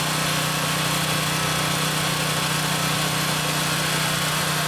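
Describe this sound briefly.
Generac 4000EXL portable generator's 7.8 hp engine running steadily on gasoline at an even, unchanging speed.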